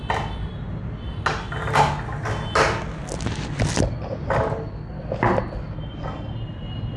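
Saree fabric rustling and swishing in about ten short, irregular strokes as it is smoothed flat and handled on a cutting table.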